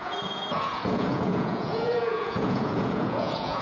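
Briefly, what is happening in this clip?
Live basketball game in a large hall: players' short shouts and calls ring out with echo over sharp thuds of the ball bouncing on the wooden court.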